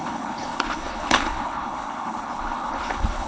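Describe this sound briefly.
Softballs smacking into leather gloves.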